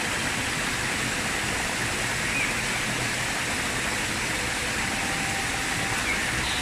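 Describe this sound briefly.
Shallow rocky stream running: a steady rush of flowing water, with brief high bird chirps now and then.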